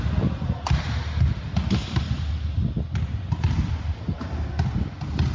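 Basketball dribbling and bouncing on a hard court: an uneven run of thumps and sharp smacks.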